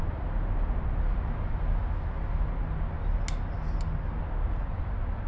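Steady low rumble of the Roosevelt Island aerial tram cabin in motion, heard from inside the cabin, with a few faint clicks about three and a half seconds in.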